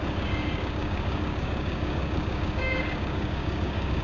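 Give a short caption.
Steady roadside traffic rumble, with three sharp pops and two short high-pitched beeps.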